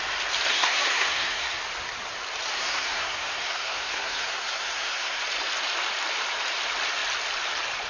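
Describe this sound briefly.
Small sea waves breaking and washing up a sand beach.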